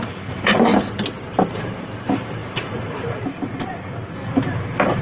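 A few scattered clicks and taps as fingers handle the wires and the volume potentiometer inside an amplifier cabinet. The loudest come about half a second in and near the end.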